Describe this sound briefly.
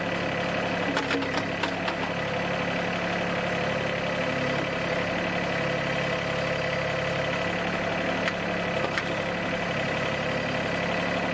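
Mahindra 1626 compact tractor's diesel engine running steadily while working in the clay.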